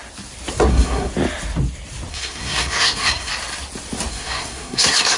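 Rustling and shuffling in straw bedding with scattered knocks, a low thud about half a second in and a cluster of sharp clicks near the end, as sheep and a person move about in a small wooden shed.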